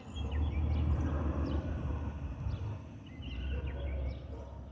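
Small birds chirping, with short high notes and brief trills scattered throughout, over an uneven low rumble.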